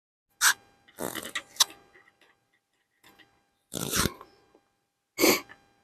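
A handful of short scratchy rustles with silence between them: a pen coloring on a paper planner page. About four seconds in comes a duller bump as the planner is shifted on the table.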